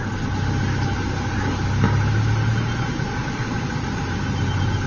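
An engine idling steadily, a low even hum that swells slightly about two seconds in.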